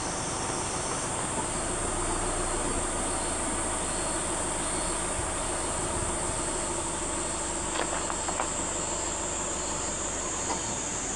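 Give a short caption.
A steady, high-pitched chorus of insects.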